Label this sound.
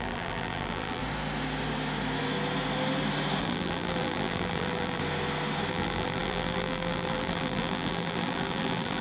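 robot vacuum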